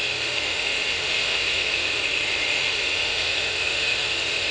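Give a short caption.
Benassi BL 85 walk-behind tractor's engine running steadily.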